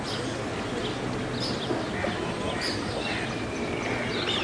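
Birds chirping and calling, short scattered chirps with a few gliding calls near the end, over a steady background hiss.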